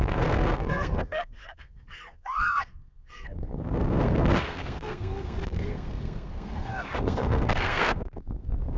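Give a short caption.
Heavy wind rushing over a body-mounted camera's microphone as a rope jumper falls and swings on the rope.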